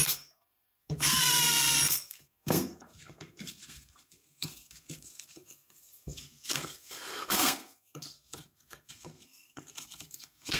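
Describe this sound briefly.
Cordless drill boring into wood through a drilling jig.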